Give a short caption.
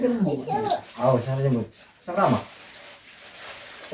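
Voices in a small room: indistinct talk, with a young child's high, up-and-down vocalizing later on. Short rustles come between the voices.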